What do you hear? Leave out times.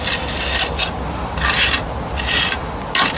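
Irregular scraping strokes of a flat tool drawn along wet clay, smoothing off a freshly added clay layer on a fireplace.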